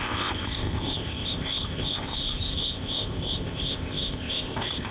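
An insect chirping in an even series of short, high chirps, about three a second, loudest midway, over low outdoor background noise. A few sharp clicks come near the end.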